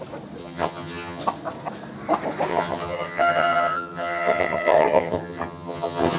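A rooster crows once, a drawn-out call of about a second and a half in the middle, with short clucks before it. Sharp clicks are scattered throughout, the loudest just after the crow.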